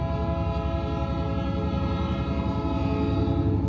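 Diesel switching locomotive passing close by with its horn chord held steady over the rumble of its engine.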